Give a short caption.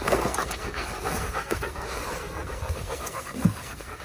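A dog panting steadily close by, with scattered clicks and knocks.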